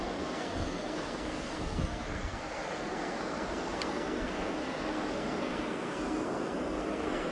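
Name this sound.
wind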